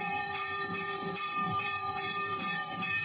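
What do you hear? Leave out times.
Temple aarti bells ringing and clanging without a break: several sustained ringing tones layered over a fast, dense run of strikes.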